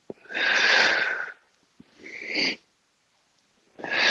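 A man breathing hard while exercising, heard close on the microphone: a long breath about half a second in, then a shorter one a little past the middle.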